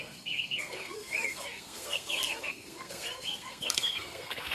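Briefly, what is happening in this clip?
A rapid, irregular run of short, high yelping calls.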